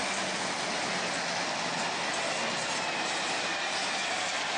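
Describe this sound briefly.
Scania coach driving past close by on a city street.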